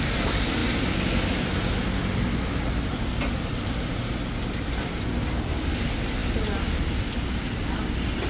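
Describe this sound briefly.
Heavy rain falling steadily, with a low rumble of road traffic beneath it.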